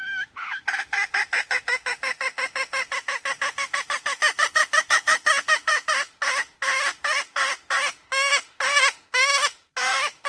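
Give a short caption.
Female red junglefowl (wild hen) calling.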